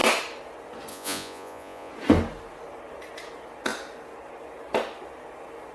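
Sharp clicks and knocks from hand work fitting a pickup's third brake light at the back of the cab roof: six of them, about one a second, the loudest about two seconds in with a dull thump.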